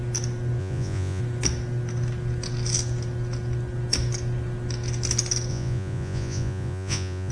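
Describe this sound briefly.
Poker chips clicking together at irregular intervals as a player handles and shuffles a stack, over a low steady hum.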